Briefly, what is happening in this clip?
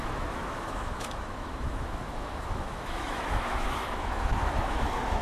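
Wind rumbling on the microphone of a moving bicycle.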